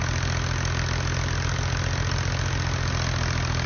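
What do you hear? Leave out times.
Fiat 480 tractor's three-cylinder diesel engine running steadily under load while driving a wheat thresher, together with the thresher's running machinery.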